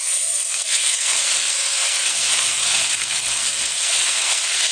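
Rapeseed greens, bitter melon and carrot sizzling steadily in hot oil in a wok, just after being added to the pan.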